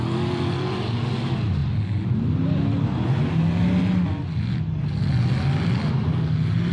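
Several derby cars' engines running and revving on a dirt track, their pitches rising and falling as they accelerate and ease off.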